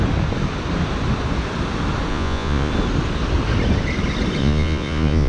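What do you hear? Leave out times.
Strong wind buffeting the microphone, over the steady wash of ocean surf breaking on the shore.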